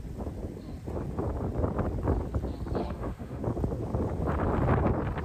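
Wind buffeting the microphone: a rumbling, gusting noise that grows louder over the last couple of seconds.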